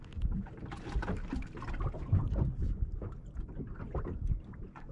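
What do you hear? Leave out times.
Water slapping against the hull of a small boat, with wind on the microphone and scattered knocks and clicks.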